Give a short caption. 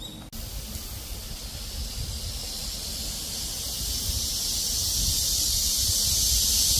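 A chorus of cicadas buzzing in one continuous high-pitched drone.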